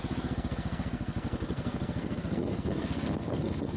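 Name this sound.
motorcycle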